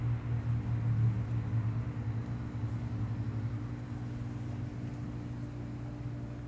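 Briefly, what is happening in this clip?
Steady low machine hum of a running motor, holding one constant drone throughout.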